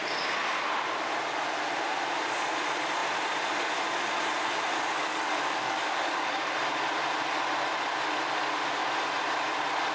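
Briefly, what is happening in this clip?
Yuri Kogen Railway YR-3000 diesel railcar's engine running steadily at idle, freshly started from cold in the depot.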